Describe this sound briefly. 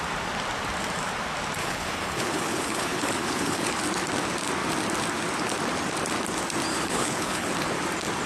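Wood campfire crackling with scattered sharp pops over the steady hiss of turkey sausages sizzling in a frying pan.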